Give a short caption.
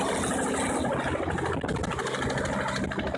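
A BVP infantry fighting vehicle's engine and a low-flying light helicopter's rotor and engine, both coming closer.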